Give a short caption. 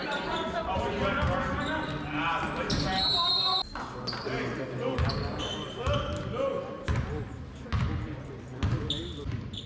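A basketball bouncing on a hardwood gym floor, with sharp knocks throughout, over indistinct voices of players and spectators echoing in a large gym.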